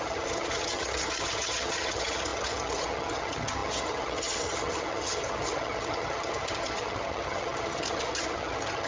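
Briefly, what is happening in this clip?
Gelatin dessert box and its paper powder packet crinkling and tearing as they are opened, in several short bursts of rustling, over a steady background hum.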